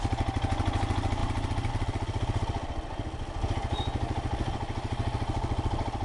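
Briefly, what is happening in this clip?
Royal Enfield Himalayan's single-cylinder engine running steadily while the motorcycle is ridden, its exhaust pulses coming in a fast, even beat.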